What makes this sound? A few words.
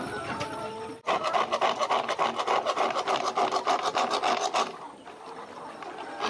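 rasping tool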